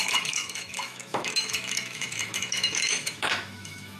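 Ice cubes clinking and knocking against the sides of a glass tumbler of water as a cat paws at them, in a quick irregular run of clicks that dies away about three and a half seconds in.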